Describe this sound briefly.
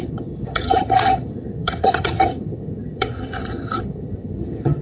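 Plastic measuring spoon scooping and scraping baking powder from a tin, with light taps against the can, heard as a few clusters of short rasping scrapes and clicks.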